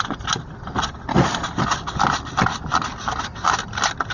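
Irregular clicks, taps and scraping from a hand working the oil drain plug of a GY6 engine by hand, against a cut plastic-bottle chute pressed under the engine case.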